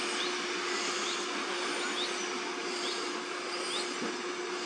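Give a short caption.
Fire engine running steadily with a constant hum over a wash of noise.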